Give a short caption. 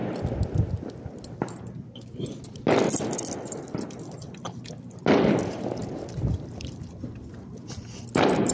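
Fireworks going off.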